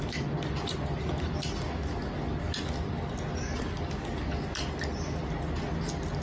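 Eating by hand: chewing, with scattered sharp wet clicks of the mouth and lips, and soft squishing as fingers mix rice and curry on a metal plate, over a steady low hum.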